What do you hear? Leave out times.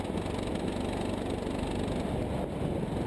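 Go-kart engine running hard, heard from on board the kart, its pitch falling and rising as the driver lifts off and accelerates through the corners.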